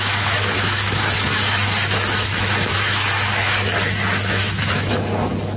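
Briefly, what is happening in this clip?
A soapy sponge squeezed and worked by rubber-gloved hands in a sink of water.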